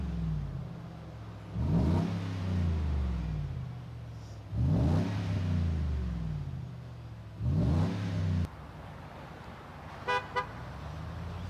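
Dually pickup's V8 through a Borla Pro XS exhaust being revved repeatedly, about every three seconds, each rev climbing and dropping back. Two short horn toots sound about two-thirds of the way in, then the engine pulls away with a slowly rising note.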